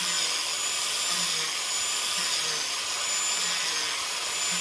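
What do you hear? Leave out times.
Electric rotary carving tool running at high speed and cutting into a wooden statue, with a rough grinding rasp.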